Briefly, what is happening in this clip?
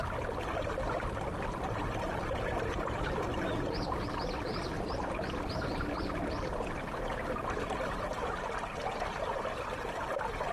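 Shallow river water flowing and trickling over stones, heard through a GoPro held underwater, as a steady crackly bubbling.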